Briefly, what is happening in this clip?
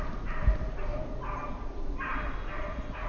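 Hunting beagles baying while running a rabbit: strings of short, high, pitched barks coming in runs of several, with brief gaps between the runs. The baying is the sign that the dogs are on the rabbit's scent.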